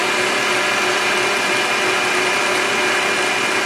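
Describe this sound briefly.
Stand mixer running steadily at high speed, its whisk beating egg sponge-cake batter in the bowl: a constant motor whine over the whirr of the beating.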